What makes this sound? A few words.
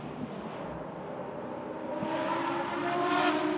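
race car engine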